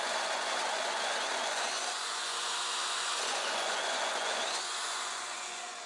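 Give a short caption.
A corded drill's hole saw cutting into a spinning wood blank on a lathe to rough out a wooden ball, over the steady hum of the lathe and dust collector.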